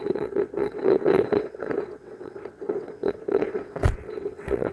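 Pencil writing on paper over a clipboard: a run of short scratching strokes and light taps as words are written, with one sharper tap about four seconds in.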